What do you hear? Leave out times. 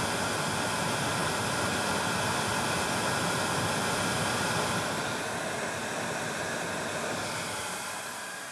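Hair dryer blowing.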